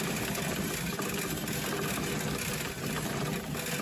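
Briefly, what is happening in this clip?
Small engine of a narrow-gauge rail vehicle running steadily at low speed as it rolls along the track.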